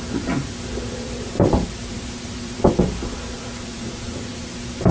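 Sneakered feet stepping and stamping on a carpeted floor during a footwork drill: three short thuds, the first about one and a half seconds in and the last near the end.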